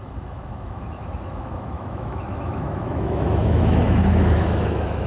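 A vehicle passing by, its sound swelling to a peak about four seconds in and then fading away.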